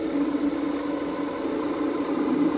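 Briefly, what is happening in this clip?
Small induction motor driven by a Mitsubishi A700 inverter in sensorless vector torque control, humming with a steady low tone that slowly grows louder while the drive holds torque against a hand gripping the shaft.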